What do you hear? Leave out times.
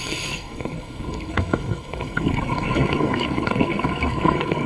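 Scuba diver breathing through a regulator underwater.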